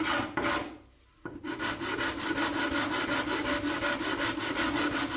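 Sandpaper on a hand sanding block rubbed back and forth over the rim of a bağlama's staved wooden bowl, in quick even strokes about six a second, with a short break about a second in. The bowl's mouth is being sanded flat so the soundboard can seat on it.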